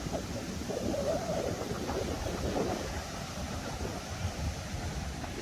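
Gusty wind buffeting the microphone over the steady rush of heavy surf breaking on a beach, as strong wind rises ahead of rain.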